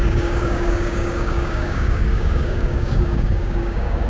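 City street ambience: a steady low traffic rumble with a continuous humming tone that stops near the end.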